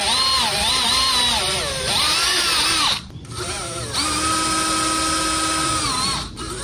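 Cordless drill whining in several short trigger runs as a 1/16-inch bit bores pilot holes through the plastic hatch; the motor pitch rises and falls, with brief stops about three and six and a half seconds in.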